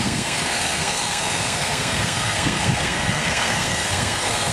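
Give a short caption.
Narrow-gauge steam locomotive F.O. 4 letting off steam from a boiler-top fitting: a loud, steady hiss that shifts abruptly in level a few times.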